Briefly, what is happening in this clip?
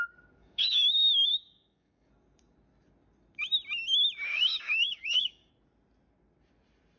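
Whistling in three short phrases.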